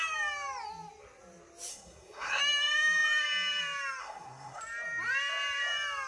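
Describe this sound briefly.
Two cats caterwauling at each other in a face-off: long, drawn-out yowls that waver up and down in pitch.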